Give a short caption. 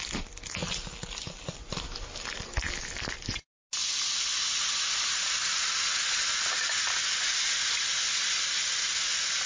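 Eno fruit salt poured into a beaker of liquid and fizzing with a steady hiss.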